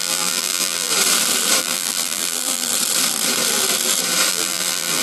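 MIG welding arc crackling steadily as the CNC-guided torch lays a bead along the pattern: an even, dense crackling hiss with no breaks.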